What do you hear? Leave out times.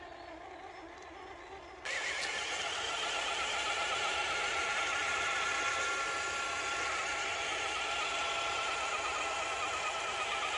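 Traxxas TRX-4 crawler's Titan 550 brushed electric motor and gearbox whining as the 1/10-scale truck drives through shallow water and mud, the pitch rising and falling with the throttle. The sound comes in several separate takes that start and stop abruptly.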